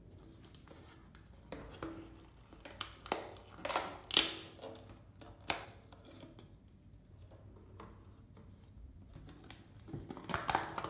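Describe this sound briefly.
Die-cut foam-board puzzle pieces being pushed out of their card sheet by hand.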